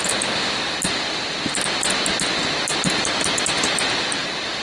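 Keys tapped on a computer keyboard while a password is typed at a Terminal prompt: about fourteen quick, irregular key clicks that stop about a second before the end, over a faint steady hiss.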